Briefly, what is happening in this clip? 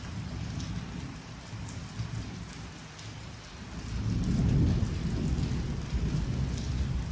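Steady rain falling with a low roll of thunder.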